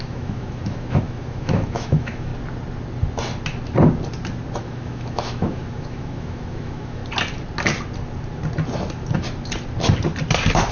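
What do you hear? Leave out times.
Corgi puppy playing at her plastic water bowl: irregular clicks and knocks of the bowl and pen.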